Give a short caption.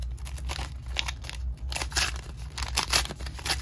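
Foil wrapper of a 1991 Upper Deck baseball card pack being torn open and crinkled by hand.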